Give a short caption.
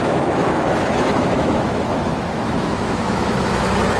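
A truck and cars passing close on a road, mixed with an electric freight train approaching on the embankment behind.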